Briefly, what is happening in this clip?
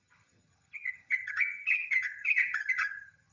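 Caged yellow-vented bulbul singing.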